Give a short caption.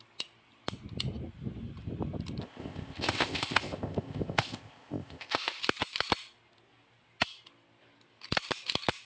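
Sharp metallic clicks and clacks of a Rock Island Armory 1911 pistol being worked by hand, its slide racked back and let go, scattered all through. Three longer stretches of low rubbing handling noise come from the gun and hands near the microphone.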